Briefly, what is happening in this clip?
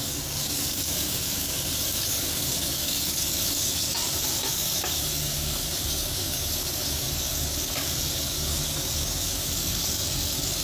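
Chopped vegetables frying in hot mustard oil: a sudden loud sizzle as they drop into the pan, settling into a steady sizzle with a few faint ticks.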